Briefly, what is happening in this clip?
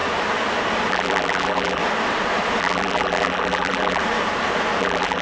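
Sapporo Municipal Subway Type 9000 train (Hitachi IGBT-VVVF) running between stations: a steady rushing noise of its rubber tyres on the concrete guideway, level and unchanging throughout.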